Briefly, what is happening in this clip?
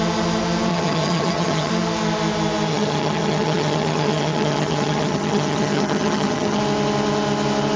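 DJI Phantom 2 quadcopter's motors and propellers humming steadily in flight, as picked up by the camera on board.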